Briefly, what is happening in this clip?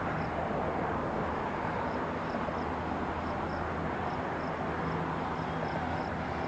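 Boeing B-29 Superfortress FIFI's four Wright R-3350 radial engines running at high power as the bomber rolls down the runway.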